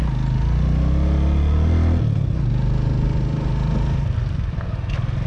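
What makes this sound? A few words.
motorcycle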